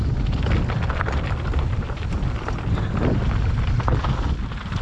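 Mountain bike riding fast down a rough dirt trail: a steady low rumble with wind buffeting the microphone, and many small knocks and rattles from the tyres and bike going over rough ground.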